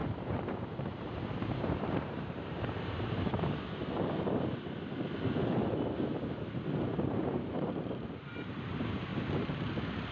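Wind buffeting the microphone of a moving motorbike, with vehicle and road noise underneath, swelling and easing every second or so.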